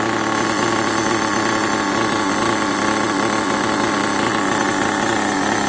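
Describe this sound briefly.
Nitro RC car's small two-stroke glow engine running on the bench.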